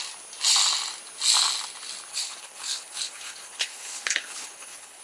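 Hands handling a plastic motor-kit base with its magnets and metal axle: a run of short rattling, scraping sounds that fade over a few seconds, then two sharp clicks about three and a half seconds in as the base is set down on the desk.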